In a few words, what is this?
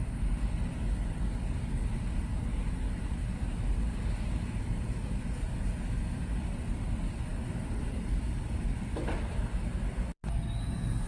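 background noise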